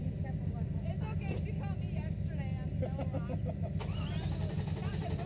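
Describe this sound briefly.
Jeep CJ engine cranking over on the starter with a steady, even pulsing, not catching.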